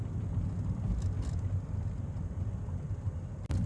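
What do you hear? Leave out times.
Steady low rumble of engine and road noise inside a small car's cabin while it drives along.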